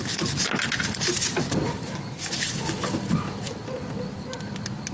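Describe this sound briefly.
Brittle plastic of a failed coolant T-junction connector cracking and crunching as it is crushed off the pipe with groove-joint pliers. Irregular small cracks and clicks, with a few louder crunches.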